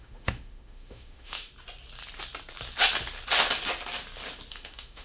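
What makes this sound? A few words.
card pack wrapper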